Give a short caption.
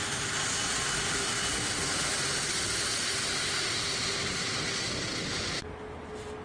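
Airbus A330-300 jet engines at takeoff power as the airliner starts its takeoff roll: a loud, steady rush with a high whine.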